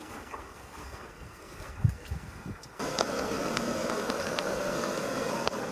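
Low wind buffeting on a phone microphone over a flooded street. Then, suddenly about two and a half seconds in, a steady rushing of fast-flowing floodwater, with scattered sharp clicks.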